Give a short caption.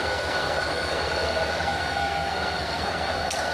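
Diesel locomotive running light as it pulls away, its engine and wheels fading slowly. A steady high-pitched whine runs through it.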